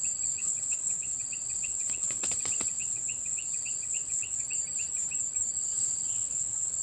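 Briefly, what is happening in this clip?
Field insects.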